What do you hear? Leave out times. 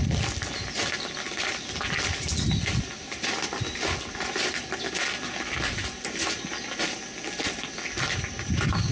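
Footsteps on a crushed-gravel path: a run of crunching steps with low thuds, under a faint steady high-pitched hum.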